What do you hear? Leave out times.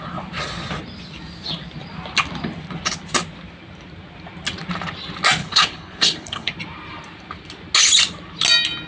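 Close-up mouth sounds of eating rice and snail curry by hand: many wet lip smacks and chewing clicks at an uneven pace.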